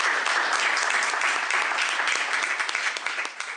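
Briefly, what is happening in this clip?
Audience applauding.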